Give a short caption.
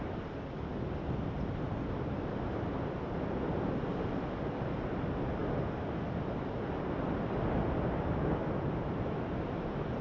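Steady, deep rushing roar of the Fissure 8 lava fountain, swelling and easing slightly without a break.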